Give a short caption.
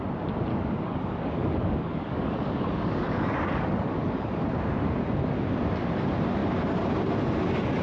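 Steady road and wind noise from a car driving on city streets, swelling a few times as it goes.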